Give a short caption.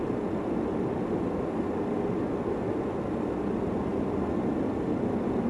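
Steady droning background noise with a faint hum, even in level throughout and without separate strokes or clicks.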